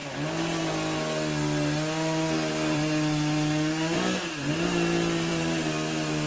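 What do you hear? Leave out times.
Echo CS590 Timber Wolf two-stroke chainsaw with a 20-inch bar cutting through a log at full throttle. The engine note holds steady while it is in the wood.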